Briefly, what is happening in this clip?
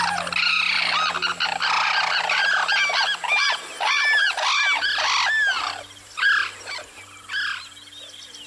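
Sarus cranes trumpeting in a unison call. Loud, arching calls come in quick succession.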